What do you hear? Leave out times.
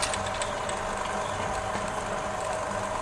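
Pillar drill driven by a 2 hp electric motor, running steadily with its bit boring into an iron pipe.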